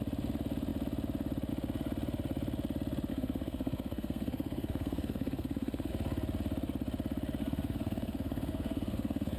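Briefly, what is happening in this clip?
Off-road dirt bike engine running steadily at low revs while riding a trail, with an even, fast firing pulse and no big revs.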